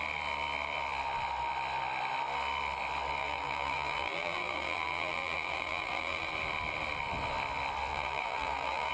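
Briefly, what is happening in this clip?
A tricopter's three electric motors and propellers, recorded from its onboard camera: a loud, steady buzzing whine.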